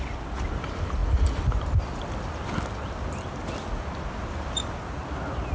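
Footsteps crunching on dry grass and brush, with a few soft thumps about one and a half to two seconds in, over a steady low rumble of wind buffeting the microphone.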